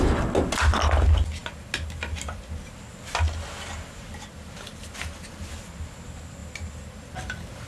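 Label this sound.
knocks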